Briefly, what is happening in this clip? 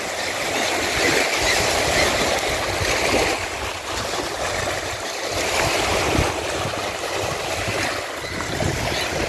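Small waves lapping and washing onto a sandy, pebbly shore: a steady hiss that swells and eases, with gusts of wind rumbling on the microphone.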